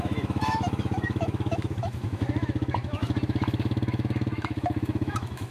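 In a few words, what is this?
motorcycle engine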